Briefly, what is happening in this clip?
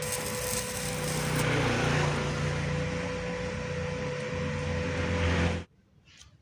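Stick (arc) welding: the electrode's arc crackles and sizzles steadily over a steady hum while a drill chuck is welded onto an electric motor shaft.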